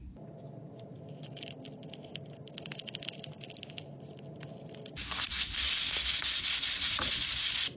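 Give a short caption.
Hands handling hard plastic toy pieces, with light clicks and taps.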